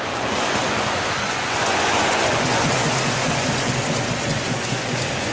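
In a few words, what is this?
crowd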